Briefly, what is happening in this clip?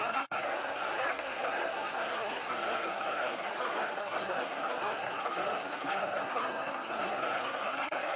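Low-pressure hay baler working behind a tractor: a steady mechanical clatter of its moving parts mixed with the tractor engine running.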